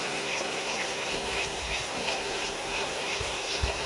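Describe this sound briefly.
Bulbul nestlings begging.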